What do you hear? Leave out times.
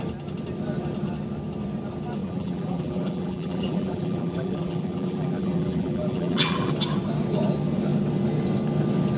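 Cabin noise of an Airbus A320-232 taxiing, its IAE V2500 engines near idle.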